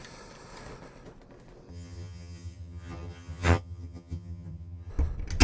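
Clamshell reflector's aluminium crossbar and frame tubes being handled and fitted together: low rustling and scraping of fabric and metal, a sharp clack about three and a half seconds in, then two heavier knocks near the end, the last the loudest.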